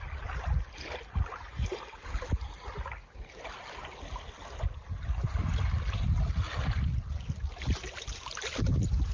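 Small waves lapping on a sandy lakeshore, with gusts of wind buffeting the microphone, the strongest gust near the end.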